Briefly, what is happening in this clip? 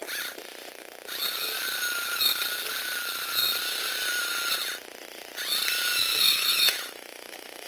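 Small electric motor of a Tamiya 4-speed crank gearbox whining as it drives the gears and legs of a Lego Technic eight-legged walking robot.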